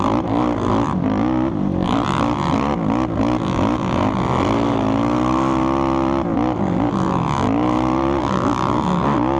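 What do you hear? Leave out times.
Yamaha YFZ450R quad's big-bore 478 cc single-cylinder four-stroke engine with a DASA exhaust, revving hard under load through the sand. Its pitch climbs and drops over and over as the throttle is worked and gears change.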